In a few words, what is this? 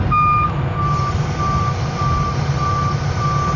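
truck alarm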